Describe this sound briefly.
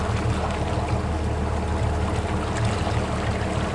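Boat engine running steadily, a low even drone, with a faint rush of water.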